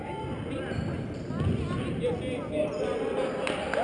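A basketball bouncing on a hardwood gym floor during play, with spectators talking.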